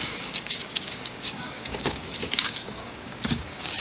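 Pokémon trading cards being gathered up and handled on a cloth-covered tabletop: faint scattered clicks and light rustles of card stock.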